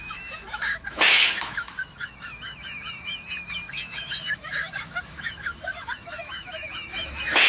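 A warbling, bird-like chirping whistle runs throughout, broken by two loud whip-like swishes, one about a second in and one near the end.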